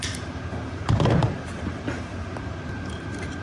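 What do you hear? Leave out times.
A hand crimping tool and steel aircraft cable being worked on a metal seat frame: a sharp click.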